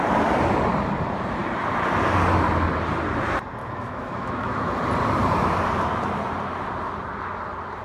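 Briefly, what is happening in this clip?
Traffic passing at speed on a 60 mph main road.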